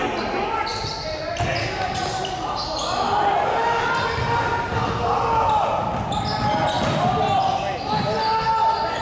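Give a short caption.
Basketball being dribbled and bouncing on a hardwood gym floor during play, over overlapping shouts and talk from players and spectators in a large gym.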